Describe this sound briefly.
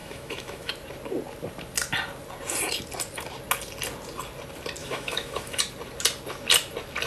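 Close-miked biting and chewing of cooked octopus tentacles, with irregular wet clicks and crackles from the mouth.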